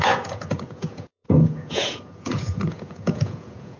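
Typing on a laptop keyboard, picked up through a video-call microphone: a run of quick, irregular key clicks, with a brief dropout to silence a little past a second in.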